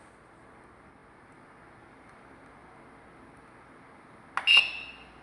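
A click and a single short, high beep from the CNC's LCD controller buzzer, about four and a half seconds in, as its menu knob is pressed; otherwise faint room hiss.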